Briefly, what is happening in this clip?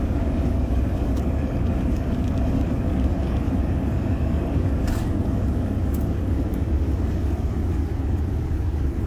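Airliner cabin noise during takeoff and initial climb: a loud, steady low rumble of the jet engines at takeoff power.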